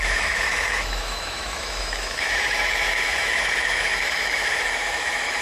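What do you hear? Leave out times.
Angle grinder with a backing pad running against the cured epoxy face of a wood-and-resin clock, a steady motor whine with rubbing noise.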